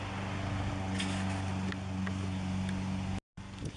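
A motor running steadily, a low even hum with a few faint clicks; the sound cuts out for a moment near the end.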